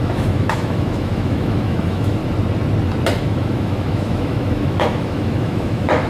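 Kitchen cookware and utensils clinking and knocking, about six irregular sharp strikes, over a steady background noise of kitchen equipment running.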